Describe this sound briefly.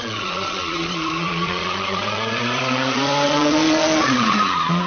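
A car engine revving hard, rising and falling again and again, while the rear tyres squeal and skid on concrete as the car drifts in circles.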